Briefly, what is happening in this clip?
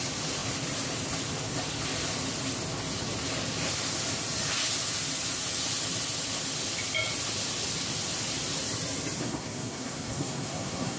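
Fish frying in a little oil in a wok-style pan, a steady sizzle.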